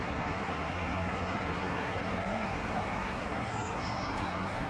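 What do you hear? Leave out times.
Steady low rumble of a motor vehicle engine or traffic.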